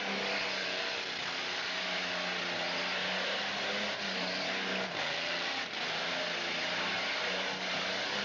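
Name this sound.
car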